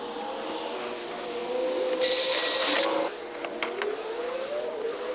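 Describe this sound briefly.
Razor knife trimming the edge of a plastic trailer fender shroud.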